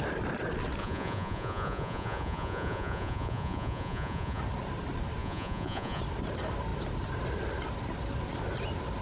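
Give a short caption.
Hands digging and scraping in soil, with grass stems pulled from the earth.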